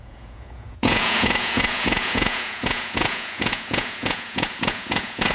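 Pneumatic air hammer hammering against the hub of a Roots supercharger pulley to drive it off its shaft: a steady hiss with rapid rattling strokes, about five a second, starting about a second in.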